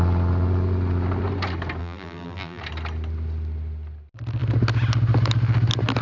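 Jeep Wrangler engine running steadily as it tows a snowboarder away, fading as it pulls off. After a sudden cut near the end, a steady low engine hum with sharp clicks and crunching snow as a snowboard binding strap is done up.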